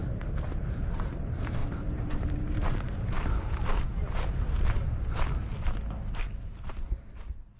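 Footsteps walking at an even pace, about two steps a second, over a steady low rumble.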